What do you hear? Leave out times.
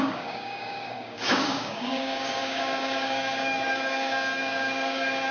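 Brother TC-S2Dn-O CNC mill's spindle driving a small three-flute carbide end mill through 6061 aluminum under flood coolant. A steady, several-toned whine of the cut sits over the hiss of the coolant spray.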